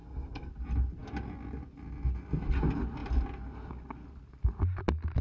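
Off-road vehicle crawling slowly over a rough dirt and rock track: a steady low rumble broken by frequent knocks and clicks from the rig bouncing over the ground, louder near the end.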